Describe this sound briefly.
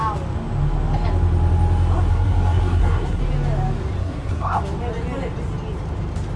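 On board an Alexander Dennis Enviro400H MMC hybrid double-decker bus under way.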